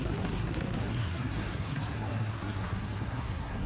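Motorbike engine running close by in street traffic, a low steady throb, with a sharp click about two seconds in.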